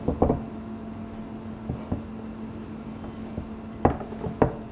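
Hands kneading ground beef with shredded cheese and butter in a glass bowl: soft squishing, with a few sharp knocks against the glass, two of them close together near the end.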